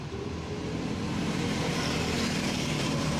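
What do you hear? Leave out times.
A motor vehicle passing close by.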